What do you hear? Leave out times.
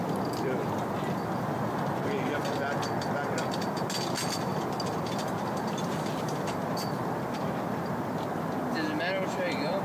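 Indistinct voices over steady outdoor background noise.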